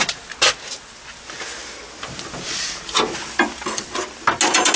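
Hand tools and metal parts clicking and knocking under a car's bonnet during work on the wiper linkage. The clicks are scattered at first and come as a quick run of about eight near the end.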